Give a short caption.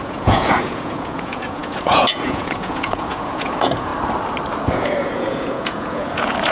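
A man chewing a mouthful of pork chili verde, with scattered clicks and knocks from a spoon and bowl.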